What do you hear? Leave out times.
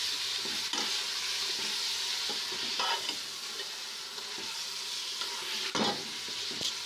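Beef pieces frying in hot ghee in a pot with a steady sizzle.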